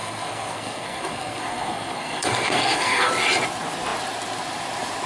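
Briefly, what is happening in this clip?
Orange peel boiling in thick sugar syrup, a steady bubbling hiss as it candies.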